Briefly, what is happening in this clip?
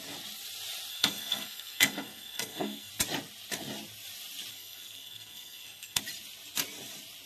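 Sliced potatoes frying in hot oil in a pan, sizzling steadily, while a spatula stirs them and knocks and scrapes against the pan with frequent clicks.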